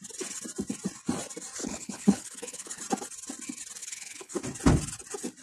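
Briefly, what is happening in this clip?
Pencil lead scratching and rubbing on drawing paper in many short sketching strokes.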